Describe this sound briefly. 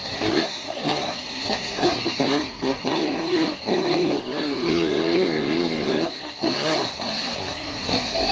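Motocross dirt bike engine ridden hard, its pitch rising and falling over and over as the throttle is opened and shut, with several brief drops where the throttle closes.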